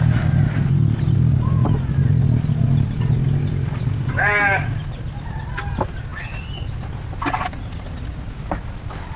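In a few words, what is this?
outdoor ambience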